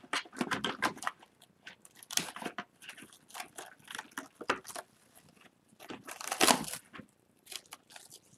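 Plastic cling film crinkling and tearing as a piece is pulled off and pressed around a small doll, in irregular crackles with the loudest rustle about six and a half seconds in.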